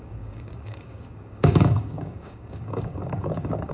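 A single heavy thunk a little before halfway, then an uneven run of small knocks and scraping.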